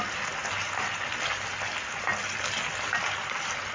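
Small fava beans and chopped onion sizzling in oil in a nonstick pan, stirred with a wooden spoon: a steady frying hiss with a few sharp clicks of the spoon against the pan.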